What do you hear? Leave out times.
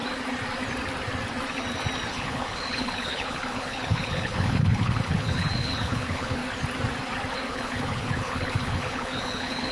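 Steady outdoor ambience, an even hiss like running water or insects.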